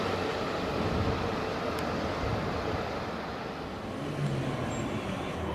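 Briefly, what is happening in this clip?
A South Western Railway train running through Surbiton station: a steady rumble with a pitched whine.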